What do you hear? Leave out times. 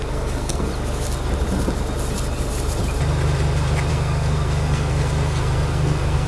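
Vehicle engine and road noise while driving, a steady low hum.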